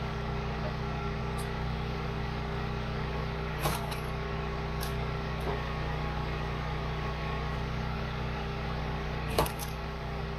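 Gas engine of a Wolfe Ridge 28 Pro hydraulic log splitter running steadily. Two sharp knocks of wood on the steel splitter, one about three and a half seconds in and a louder one near the end.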